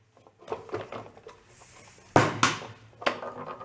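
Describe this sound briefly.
Knocks and rattling clatter of tools and parts being handled while a wheel is taken off a Toro Personal Pace lawn mower.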